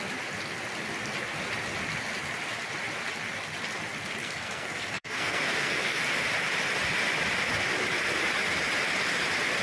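Heavy rain falling on a paved street, a steady hiss of rain. About halfway through it drops out for an instant and comes back louder.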